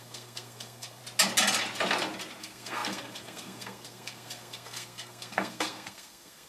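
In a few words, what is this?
oven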